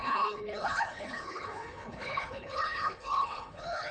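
Toddlers playing: high-pitched young children's voices calling and babbling in short bursts, with a brief loud peak about a second in.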